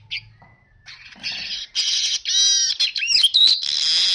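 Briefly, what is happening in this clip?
Caged male weaver (manyar) singing vigorously in two long bouts of rapid chattering with sweeping notes.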